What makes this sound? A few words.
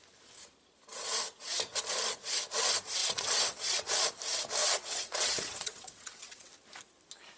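hand saw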